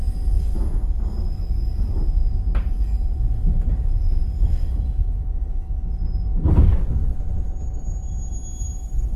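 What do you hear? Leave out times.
Cabin of 115-series electric train car KuHa 115-552 rolling slowly with low bogie rumble as it brakes into a station.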